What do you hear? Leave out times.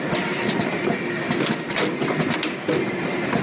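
Single-station premade-pouch packing machine running.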